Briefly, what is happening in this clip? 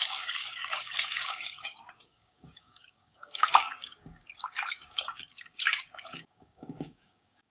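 Hands squishing raw squid pieces in a stainless steel bowl.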